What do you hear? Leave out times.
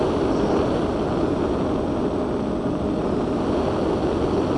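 Onboard sound of a twin-motor electric RC plane in flight.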